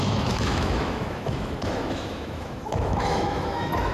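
Basketball bouncing on a wooden gym floor: one loud bounce just after the start, a few lighter ones over the next two seconds, and another sharp bounce at the very end.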